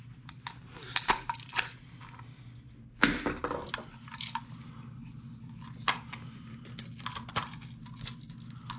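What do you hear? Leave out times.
Handling noise from a gray plastic electrical box and its yellow cable being worked up into a hole in thick ceiling drywall: scattered small clicks, rattles and scrapes, with a few dull thumps. A steady low hum runs underneath.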